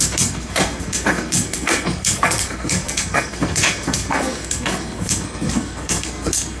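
A basset hound's claws clicking and scraping on a tile floor as its legs paddle in the convulsive phase of a generalised epileptic seizure: irregular sharp taps, about three a second.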